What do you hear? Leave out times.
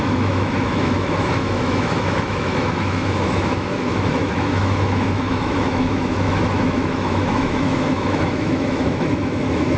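A train running past at close range: a steady, loud rumble of wheels on the rails.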